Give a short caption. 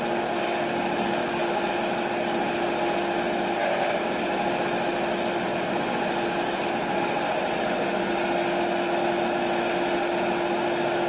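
TimberKing 1220 band sawmill's engine running steadily at one constant pitch. Four sharp knocks stand out over it.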